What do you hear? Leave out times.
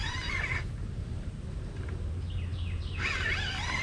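A songbird singing repeated phrases.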